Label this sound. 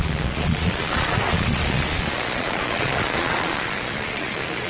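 ocean waves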